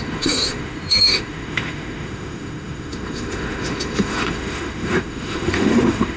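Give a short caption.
Handling noise as puppets are lifted out of a cardboard box: scattered rustles, scrapes and light knocks against the cardboard and packing.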